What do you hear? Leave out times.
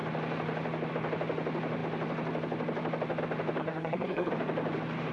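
Helicopter in flight: a steady drone of rotor and engine with a constant low hum.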